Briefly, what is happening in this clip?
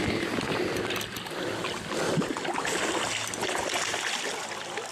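Water splashing and sloshing around a hooked king salmon in shallow river water.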